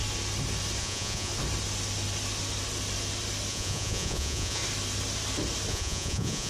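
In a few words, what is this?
water tap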